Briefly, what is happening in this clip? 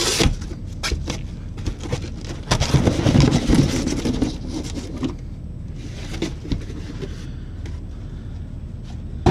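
A cardboard case being torn open and emptied by hand: packing tape tearing, cardboard flaps scraping and rustling.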